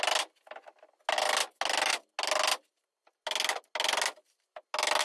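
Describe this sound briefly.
Wood rubbing and scraping as battens and sheathing boards are handled on a framed wall, in a series of short bursts.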